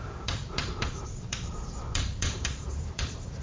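Chalk writing on a blackboard: a string of faint, short taps and scratches, irregularly spaced, as a short note is chalked up.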